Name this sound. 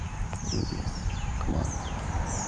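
bird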